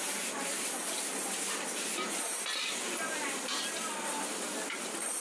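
Noodles sizzling in a hot wok as a steel ladle stirs and tosses them, a steady frying hiss with a few sharp clinks of the ladle against the wok.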